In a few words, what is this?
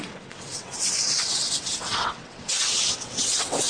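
paper bag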